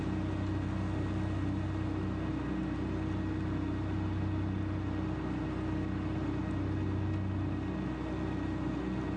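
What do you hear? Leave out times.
Kubota compact tractor's diesel engine running steadily while pulling a Land Pride finish mower across a lawn, with a constant hum from the engine and mower drive.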